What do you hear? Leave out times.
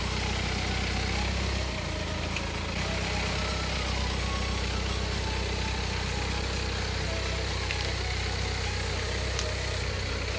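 BMW car engine idling steadily while the car creeps slowly.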